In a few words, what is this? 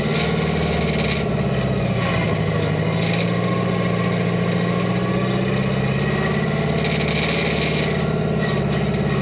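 tractor engine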